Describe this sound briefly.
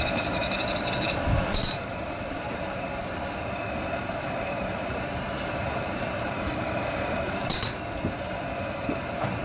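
Steady noise of a wok cooking over a strong gas burner, the steaming wok running without a break.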